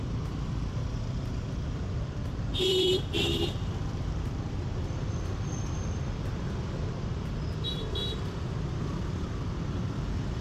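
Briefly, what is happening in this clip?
Steady rumble of riding a motorbike in city traffic.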